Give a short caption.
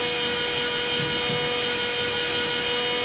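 Steady whine of CNC milling machinery running in a metalworking shop, several held tones over a hiss.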